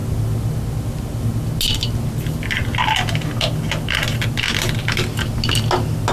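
Plastic pill bottle being capped and handled: a sharp click about one and a half seconds in, then a run of small clicks and rattles, and a last knock near the end as the bottle is set back on the medicine-cabinet shelf.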